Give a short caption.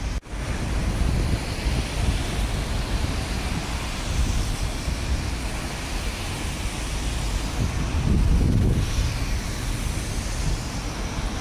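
Outdoor urban background noise: a steady rumble of wind and traffic.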